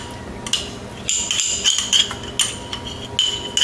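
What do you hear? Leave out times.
A metal spoon clinking and scraping against a small jar while scooping Dijon mustard out of it: a dozen or so irregular sharp clinks, each with a brief high ring.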